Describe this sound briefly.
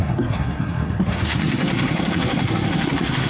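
Small air-cooled engine running at a rapid, even beat.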